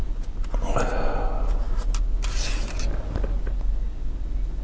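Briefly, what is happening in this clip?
A few sharp clicks and a short rustle and hiss as small tools and plastic model parts are handled at a workbench.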